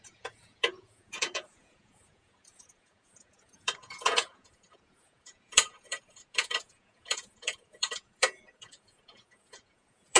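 Light, irregular metallic clicks and taps of hand tools being worked against a steel tractor loader bucket, about a dozen sharp ticks with a louder knock now and then.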